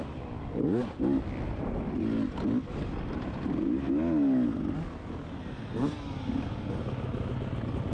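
Enduro motorcycle engine heard on board, revving up and down in repeated surges as the throttle is worked, then running lower and steadier for the last few seconds. A couple of short knocks are heard over the engine.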